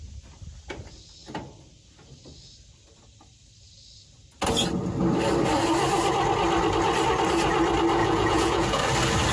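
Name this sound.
truck engine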